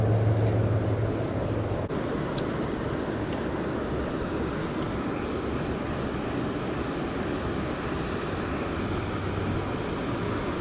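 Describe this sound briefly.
Rushing water of shallow river rapids, a steady hiss of running water.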